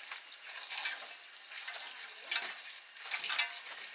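Water pouring from a spout into a metal bowl while hands rub and swish the contents to wash them, with several louder splashes.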